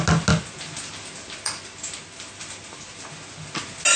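A rapid rattling run of clicks in the first half second, then a single faint tap. Near the end comes a sharp, ringing clink of a metal spoon against a container as mayonnaise is spooned out.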